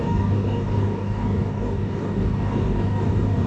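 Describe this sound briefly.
MB-trac 1300 tractor's diesel engine heard from inside the cab, pulling up through the gears.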